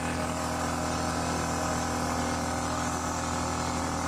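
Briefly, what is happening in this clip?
An air compressor's motor runs steadily while a gravity-feed spray gun hisses as it sprays paint.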